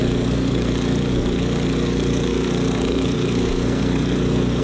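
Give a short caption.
Craftsman two-stage snowblower's engine running steadily at working speed while clearing deep snow.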